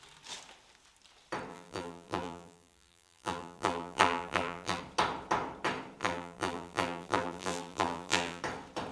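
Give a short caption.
Hammering: a few scattered knocks.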